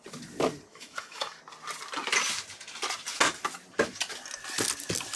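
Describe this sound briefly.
Trading-card packaging being opened by hand: cardboard and wrapper tearing and crinkling in irregular bursts, with scattered clicks and handling noises.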